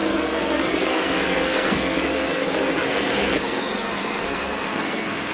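A steady machine hum with a hiss and a few constant low tones. It cuts off suddenly at the end.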